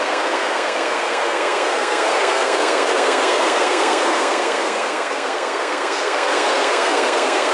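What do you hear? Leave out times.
The rushing murmur of thousands of European starlings' wingbeats in a murmuration flock, a dense, even whoosh that swells and eases several times as the flock wheels nearer and farther.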